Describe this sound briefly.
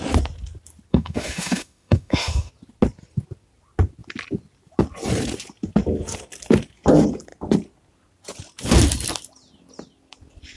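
Irregular knocks, thumps and rustling close to the microphone: handling noise of the phone rubbing and bumping against a fleece jacket while its holder moves about.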